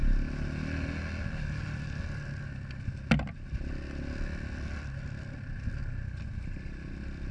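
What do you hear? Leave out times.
Enduro dirt bike engine running at riding speed, with clatter from the bike over the rough track.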